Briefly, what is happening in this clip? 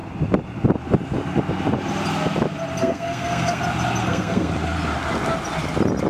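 Small-block Chevy V8 of a street-rodded 1929 Ford Model A pickup running as the truck drives past.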